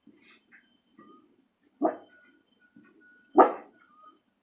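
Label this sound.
dog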